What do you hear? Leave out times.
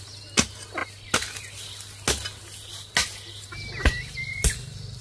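Hand digging in soil.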